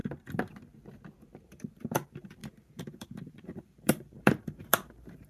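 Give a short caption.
Plastic Lego pieces clicking and clattering as fingers handle them and press them onto a model.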